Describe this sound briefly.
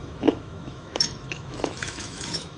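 Pieces of broken terracotta clay diya being bitten and chewed: irregular crunches and sharp clicks, a few of them louder, over a low steady background hum.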